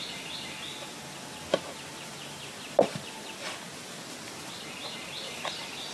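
Two sharp knocks on a wooden cutting board while beef ribs are handled and seasoned: a small one about a second in, and a much louder one about a second later. A bird sings a quick run of high repeated notes at the start and again near the end.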